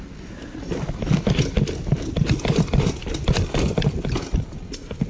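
Mountain bike rattling down outdoor steps: wind and tyre rush, then from about a second and a half in a fast, irregular run of sharp knocks and clatters from the wheels, frame and chain as it bumps over each step, thinning out near the end.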